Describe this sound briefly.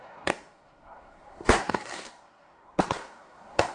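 Fireworks display.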